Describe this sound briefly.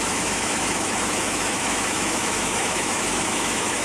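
Tractor-PTO-driven chaff cutter running at speed: a loud, steady rushing of its spinning cutter wheel and blower over the tractor engine's low hum.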